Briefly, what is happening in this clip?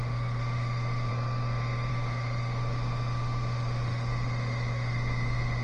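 Electric circulation pump of a homemade biodiesel processor running steadily with a strong hum, pumping waste canola oil through the heater tank to even out its temperature before the reaction.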